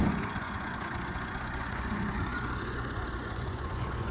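Massey Ferguson farm tractor's diesel engine running steadily, with a single sharp thump just after the start.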